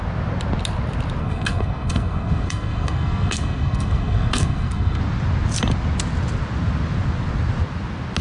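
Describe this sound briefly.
Hatchet splitting a stick of firewood into kindling on a wooden post.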